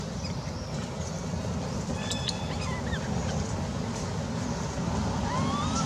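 Steady low outdoor rumble with a few faint, short high-pitched animal calls: a brief squeak about two seconds in and a rising call near the end.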